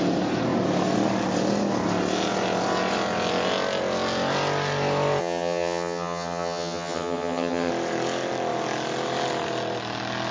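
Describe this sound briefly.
Several ice-racing cars' engines running and revving on a frozen-lake track, their pitches rising and falling as they accelerate and back off through the corners, with more than one engine heard at once.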